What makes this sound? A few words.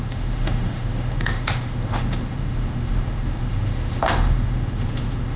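repair tool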